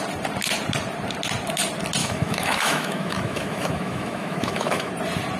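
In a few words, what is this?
cardboard box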